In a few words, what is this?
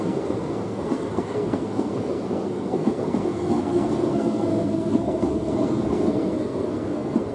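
train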